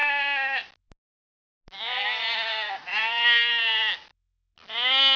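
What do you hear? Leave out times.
Sheep bleating over and over.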